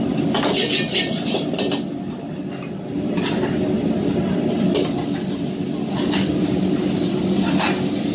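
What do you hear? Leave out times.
A metal ladle scrapes and clanks against a steel wok while stir-frying.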